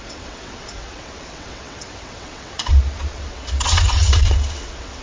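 A badger pulling a hanging peanut feeder down off its post: a click about two and a half seconds in, then a short burst of rattling and clattering about a second later over a low rumble. A few faint ticks come before it.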